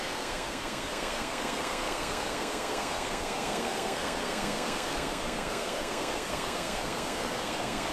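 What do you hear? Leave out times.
Running water rushing steadily, with no breaks or separate splashes.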